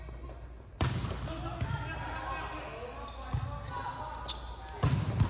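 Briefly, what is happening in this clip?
A volleyball rally in a large echoing gym. After a quieter stretch of background chatter.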